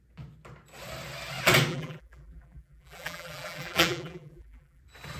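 Cordless DeWalt 20V drill driving screws into plywood: three runs of a second or so each, the first two ending in a sharp click as the screw seats.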